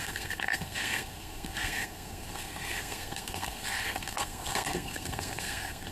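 Plastic grooming brush stroked through a cat's fur, a soft swish roughly once a second, with a few sharp clicks among the strokes, the loudest about four and four and a half seconds in.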